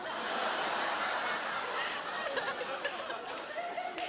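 A crowd of audience members laughing together at a joke.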